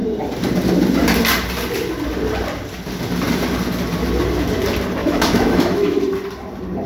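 A group of domestic pigeons, fantails among them, cooing over and over in low rolling calls, the sound echoing off a small tiled room.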